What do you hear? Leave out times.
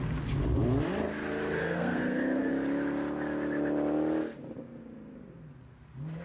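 Dodge Challenger SRT Hellcat's supercharged V8 revving and accelerating.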